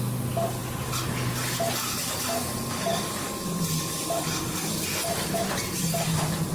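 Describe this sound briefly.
Surgical suction tip hissing steadily as it draws blood and fluid from the open joint. Faint regular short beeps and a low hum run underneath.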